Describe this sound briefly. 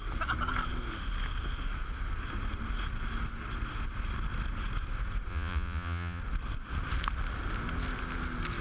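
Jet ski engine running, its pitch rising and falling several times as the throttle is worked, over a steady rushing noise with occasional sharp knocks.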